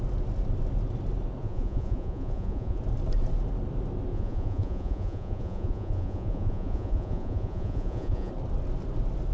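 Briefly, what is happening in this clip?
Car driving, heard from inside the cabin: a steady low rumble of road and engine noise, with a few short knocks and clicks scattered through it.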